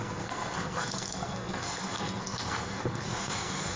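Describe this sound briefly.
Cardboard TV carton and its foam and plastic packing being handled: steady rustling and scraping with many small clicks and crackles as the box is opened and the contents are moved.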